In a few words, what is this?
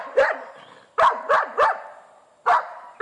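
dog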